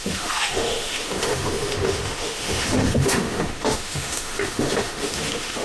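Plastic sheeting and foil tape crinkling and crackling as they are pulled away from the edge of an epoxy-coated countertop, with scattered sharp clicks.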